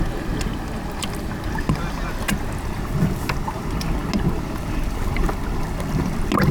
Lusowo, Polska - water against the platform
water splashing in the depressions of a plastic platform, conversations of people spending time at the lake, duck calls. (roland r-07)
województwo wielkopolskie, Polska, 29 August 2020